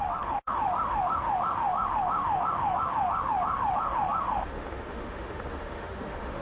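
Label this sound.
siren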